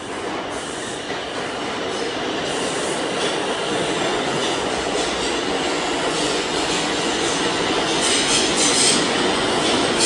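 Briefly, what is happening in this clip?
Kawasaki R142A subway car running out of a station and picking up speed, heard from inside the car.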